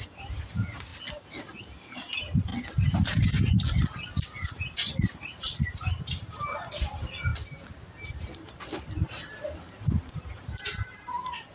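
Palm kernels roasting dry in a metal pot over a wood fire: faint, scattered crackles and pops as the kernels begin to give up their oil. Birds chirp faintly, and a brief low rumble comes about three seconds in.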